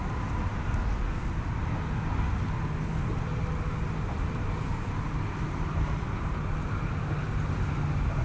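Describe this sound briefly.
Wind buffeting the camera microphone over open water: a steady low rumble.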